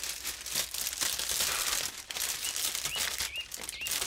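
A plastic carrier bag crinkling and rustling as it is handled and cloth is pulled out of it. A bird chirps repeatedly in the background in the second half.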